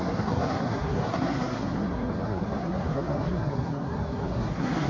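Waterside ambience: steady wind on the microphone and waves on the water, with a faint low hum of distant ship engines.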